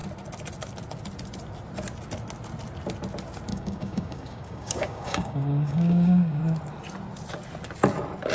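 Scattered light knocks and scrapes as a plastic resin cup is handled and fiberglass mat is worked down with resin, over a low steady hum. A brief low murmur of a voice comes in about five to six seconds in.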